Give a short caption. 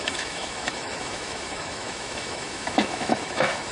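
Sharp plastic clicks and taps from a sliding-blade paper trimmer as black cardstock is lined up and cut.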